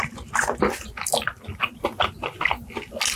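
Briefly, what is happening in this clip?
Close-miked chewing and crunching of crispy battered fish.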